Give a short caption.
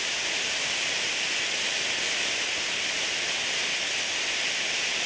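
Ground firework fountain burning, a steady hissing rush of sparks that does not let up.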